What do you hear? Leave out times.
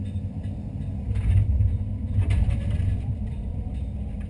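Daewoo Solar 130-V excavator's diesel engine running steadily under load, heard from inside the cab as the hydraulics work the bucket through soil, its pitch rising and falling now and then. A few knocks from the bucket and boom.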